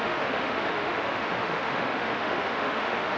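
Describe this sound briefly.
CB radio receiver static on channel 28: an even rushing hiss of band noise from the speaker.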